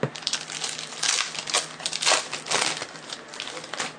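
Foil trading-card pack wrapper crinkling as it is handled and the cards are slid out, in irregular crackles, loudest around the middle.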